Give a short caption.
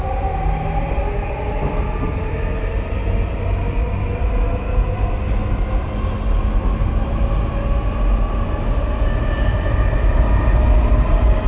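Tokyu 2020 series electric train heard from inside while accelerating.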